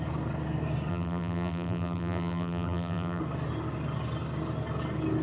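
Steady low mechanical hum with a background hiss, holding an even level. A man's voice starts speaking at the very end.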